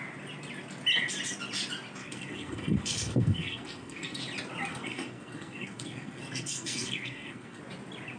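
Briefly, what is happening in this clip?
A flock of budgerigars chirping and chattering, with flutters of wings as they hop and fly about.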